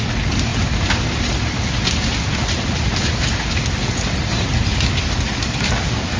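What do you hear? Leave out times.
Hail and rain falling steadily: an even hiss dotted with frequent sharp ticks of hailstones striking.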